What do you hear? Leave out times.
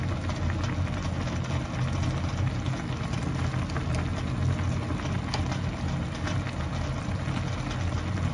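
Instant ramen broth simmering in an aluminium mess tin over a gas burner: a steady low burner rumble under soft, crackling bubbling.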